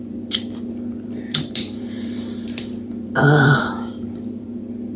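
Mouth sounds of eating with the fingers: a few sharp lip smacks, then a short wet slurp about three and a half seconds in, over a steady low hum.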